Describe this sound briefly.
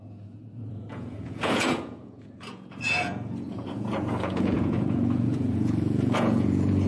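A few sharp knocks.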